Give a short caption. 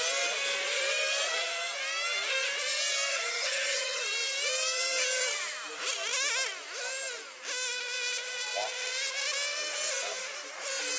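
Several radio-controlled model racing cars running on the track, their high-pitched motors overlapping and repeatedly rising and falling in pitch as the cars accelerate and slow through the corners.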